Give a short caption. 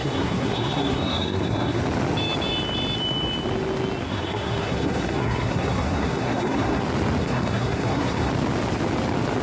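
Heavy monsoon rain pouring down on a city street, a loud steady hiss of rain and running water.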